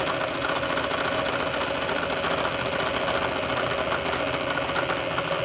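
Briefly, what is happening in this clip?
Bridgeport milling machine running a face mill at about 800 RPM: a steady machine hum with one constant mid-pitched tone.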